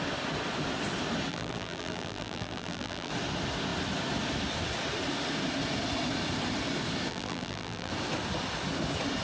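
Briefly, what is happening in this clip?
Steam-hauled train of wooden carriages with K-class steam locomotive K153 rolling past at a level crossing, wheels clattering over the rail joints.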